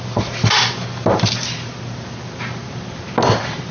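A few short knocks and clunks as a strut housing is handled and turned over on a wooden workbench, the sharpest about a second in and another near the end.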